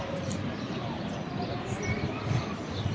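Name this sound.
bird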